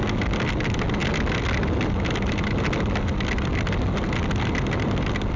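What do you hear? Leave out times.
Bajaj Pulsar NS200's single-cylinder engine running steadily at cruising speed under loud, steady wind rush on the microphone, on a rain-wet road.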